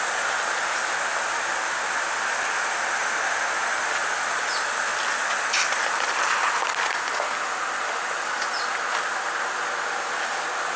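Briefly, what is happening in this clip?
Steady high-pitched buzzing of insects.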